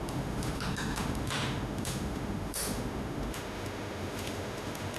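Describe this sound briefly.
Irregular small metallic clicks of a Passap knitting machine's needles being moved one by one by hand along the needle bed, over a faint low hum.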